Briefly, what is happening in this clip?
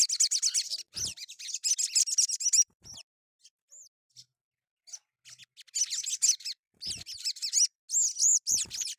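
Male olive-backed sunbird singing.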